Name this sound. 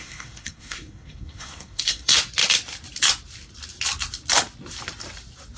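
packing wrap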